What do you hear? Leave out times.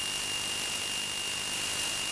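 Steady hiss with a constant high-pitched tone running through it, the static-laden audio of an analog FPV video link recorded on the DVR. There is a faint, even hum underneath.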